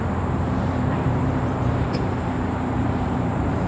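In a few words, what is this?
background noise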